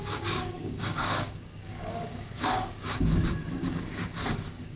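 Long knife sawing back and forth through a baked sponge cake, cutting off the domed top to level it: soft rasping strokes, with a dull low bump about two and a half seconds in.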